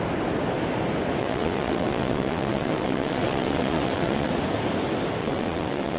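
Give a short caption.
Ocean surf on a beach: a steady rush of waves with no single crash standing out.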